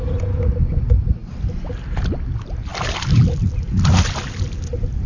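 A hooked bass thrashing and splashing at the water's surface beside a kayak, in two loud bursts about three and four seconds in, over a steady low rumble.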